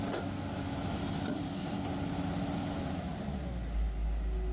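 Komatsu crawler excavator's diesel engine running steadily. Two sharp knocks come about a second apart, and a deep low rumble comes in about three and a half seconds in.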